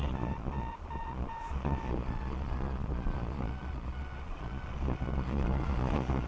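Airflow buffeting the microphone in flight, a loud low rumble, with a paragliding variometer beeping in short repeated tones. The beep pitch drops about half a second in and rises again a second later, the way a variometer signals changes in climb rate.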